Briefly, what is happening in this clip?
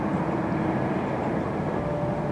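Boeing 787-8 on final approach, its Rolls-Royce Trent 1000 engines a steady low rumble with a faint hum.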